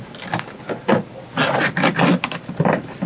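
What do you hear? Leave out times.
Antenna cable being routed and tucked behind plastic interior trim panels in a vehicle: irregular rustling, scraping and clicking of cable and plastic.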